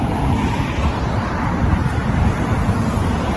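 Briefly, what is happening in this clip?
Steady road traffic: cars driving past on a multi-lane city road, with a low continuous rumble.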